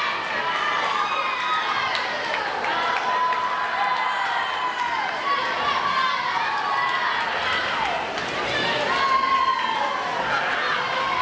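Swim-meet crowd of teammates and spectators shouting and cheering on swimmers, many voices overlapping in long, falling yells, echoing in an indoor pool hall.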